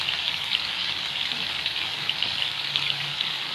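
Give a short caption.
Batter-coated prawns deep-frying in hot oil in a wok: a steady, even sizzle.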